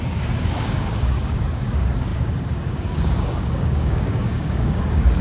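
Gusty wind rumbling on the microphone over the steady wash of the sea.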